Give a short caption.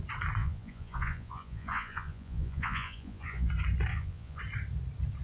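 Insects calling.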